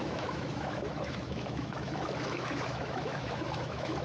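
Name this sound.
waves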